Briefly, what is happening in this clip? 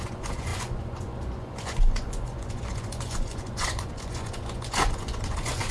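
2022-23 Upper Deck Synergy hockey card pack wrappers crinkling and tearing as packs are opened, with scattered light clicks and swishes of cards and packaging being handled.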